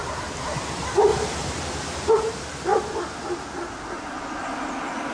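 Street ambience: a steady low hum of traffic. A dog barks a few short times around the middle, the first two barks the loudest.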